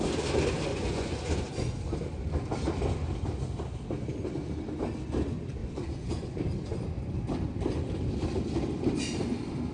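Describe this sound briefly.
Loaded freight wagons rolling past, their wheels clicking steadily over the rail joints with a dense low rumble and an occasional brief high squeal.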